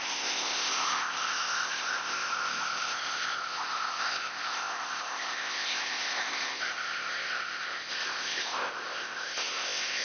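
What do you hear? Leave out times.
Hypertherm Powermax plasma torch on a CNC table cutting metal plate: a steady, loud hissing rush of the plasma arc and air.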